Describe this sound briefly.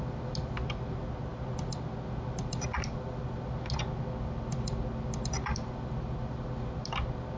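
Computer mouse and keyboard clicking at irregular intervals, a dozen or more short sharp clicks, over a faint steady hum.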